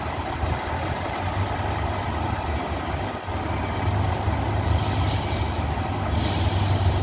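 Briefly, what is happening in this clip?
Diesel engine of a race-car transporter prime mover running as the truck pulls away slowly.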